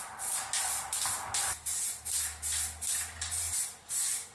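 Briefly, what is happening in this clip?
Aerosol spray paint being sprayed onto motorcycle fender and subframe parts.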